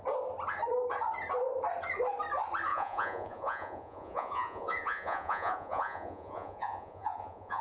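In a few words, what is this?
dog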